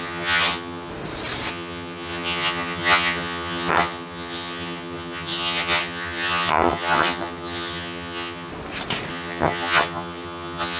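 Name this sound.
book pages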